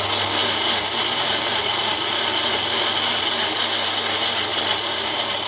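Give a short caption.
Electric mixer grinder running steadily, grinding garlic and chillies into a masala paste.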